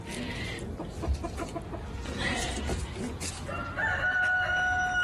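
A rooster crowing once: one long call in the last two seconds, with fainter short calls earlier.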